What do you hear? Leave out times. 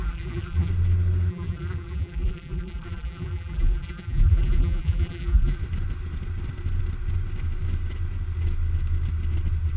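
Volkswagen Passat 3.6L VR6 exhaust through MagnaFlow mufflers, heard close at the tailpipe.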